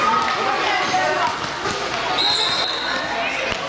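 Children and adults calling out in an echoing gym, with a basketball bouncing on the court floor. Just past the middle, a short high steady tone lasts under a second.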